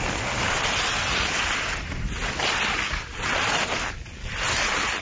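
Skis carving on packed snow, the edges scraping in a hiss that swells and fades with each turn, roughly once a second, over wind on the microphone.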